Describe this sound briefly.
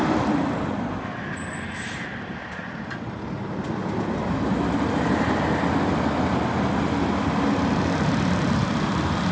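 Fire department ladder truck pulling out and driving past, its heavy engine and tyres loud.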